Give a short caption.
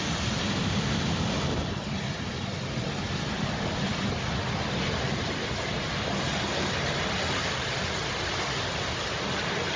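Gas escaping from a ruptured gas line and burning as a tall jet of flame: a loud, steady roar.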